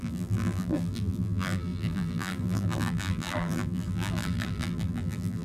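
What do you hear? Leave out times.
Wet Comet cleanser brick being crumbled by gloved hands in Pine-Sol in a stainless steel sink: scattered crunching, crackling and squelching.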